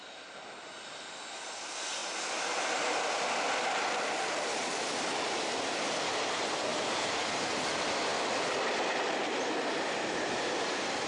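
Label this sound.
freight train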